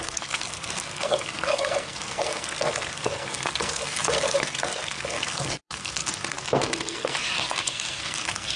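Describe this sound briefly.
Beaten egg sizzling in hot oil in a nonstick frying pan while a spatula breaks it up, with many quick taps and scrapes of the spatula against the pan.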